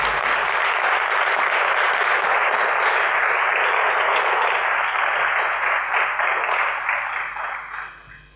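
Audience applauding, a dense patter of many hands clapping that swells in at once, holds steady for about eight seconds and fades out near the end.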